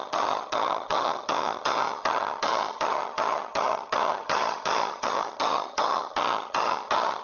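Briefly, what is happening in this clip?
Wooden mallet tapping the face of a grade one willow cricket bat in a ping test.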